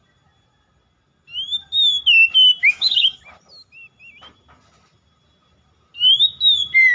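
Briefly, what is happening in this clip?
Male Oriental magpie-robin singing.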